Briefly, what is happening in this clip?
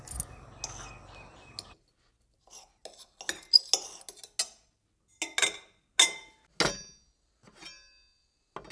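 Kitchen knife cutting a red onion over a stainless steel plate.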